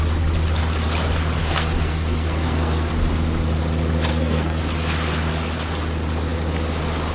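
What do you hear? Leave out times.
Steady low drone of a small motorboat's engine.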